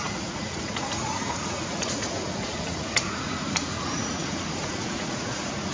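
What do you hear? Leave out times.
Steady outdoor background noise, like a hiss.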